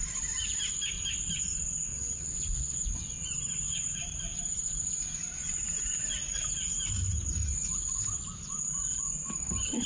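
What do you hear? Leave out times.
Birds calling in short repeated chirps and brief whistled notes over a continuous high-pitched insect drone.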